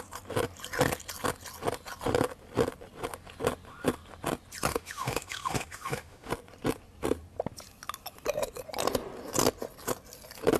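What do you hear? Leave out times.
Thin pieces of reshaped freezer frost ice being bitten and chewed close to a clip-on microphone: a rapid, irregular run of sharp crunches, with crackling as pieces are snapped apart by hand.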